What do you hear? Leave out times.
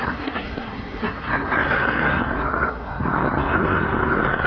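Wind rushing over the microphone of a camera riding along on a paraglider in flight, loud and buffeting throughout. A thin whistling tone sounds over the wind for much of it.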